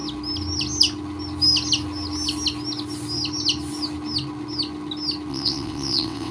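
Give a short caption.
Young chicks peeping.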